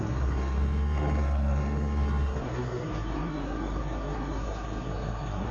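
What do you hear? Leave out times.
Front-end loader's diesel engine running under load, heard from the operator's seat. The engine note shifts several times as the loader works.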